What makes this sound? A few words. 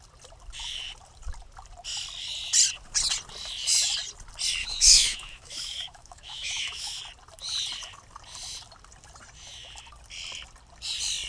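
starling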